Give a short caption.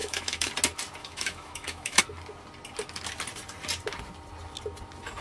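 Irregular clicks and taps of metal and plastic parts of a disassembled LCD monitor panel being handled by gloved hands, a few of them sharper knocks, over a low steady hum.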